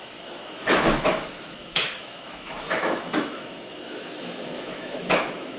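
Kitchen clatter: a handful of short knocks and bangs, a sharp click about two seconds in, a cluster around three seconds, and one more near the end.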